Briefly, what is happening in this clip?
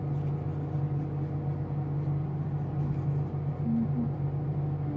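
Manual toothbrush scrubbing teeth over a steady hum with a few fixed tones.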